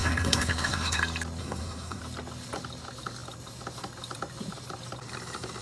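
Drip coffee maker near the end of its brew cycle: hot water gurgling and dripping through into the glass carafe, with small scattered ticks and crackles. A steady low hum fades out about halfway through.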